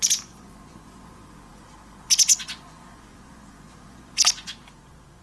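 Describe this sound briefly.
A white wagtail calling.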